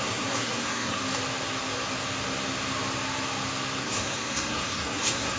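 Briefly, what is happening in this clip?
Steady hum of a running machine's fan, with a couple of faint clicks.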